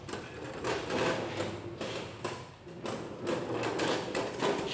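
Homemade welded steel cart with bearings for wheels rolling across a concrete floor under a heavy transformer battery charger, with a continuous clattering rattle of the metal wheels and frame.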